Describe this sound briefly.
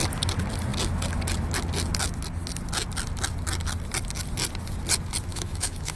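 Metal teaspoon stirring thick yogurt in a plastic cup.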